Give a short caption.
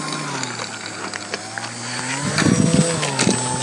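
Electric motor and propeller of an FMS Cessna 182 foam RC model plane running on the ground with a steady whine.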